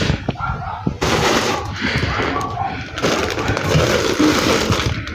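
Plastic-wrapped toilet paper and paper-towel packs being handled and pushed into a cupboard: crinkling plastic wrap and shuffling, with a sharp knock about three and a half seconds in.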